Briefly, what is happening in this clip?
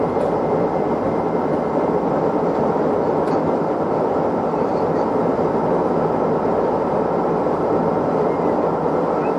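Steady jet engine and airflow noise inside the cabin of a Boeing 747 climbing out after takeoff, with a faint high steady tone over it.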